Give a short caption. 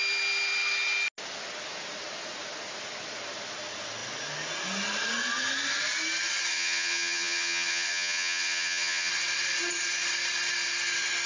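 Industrial machine motor running with a steady high-pitched whine and a few fixed tones.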